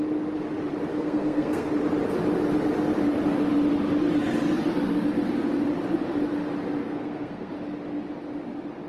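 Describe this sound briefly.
ÖBB Taurus electric locomotive passing slowly along the platform track.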